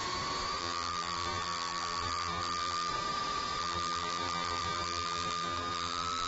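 FPV freestyle quadcopter's motors and propellers whining at a steady high pitch that slowly rises, over a steady hiss.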